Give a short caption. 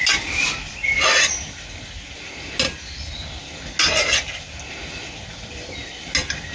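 Serving utensil clinking and scraping against a pan and a ceramic plate as pieces of fried liver are served: short, sharp clatters at irregular intervals.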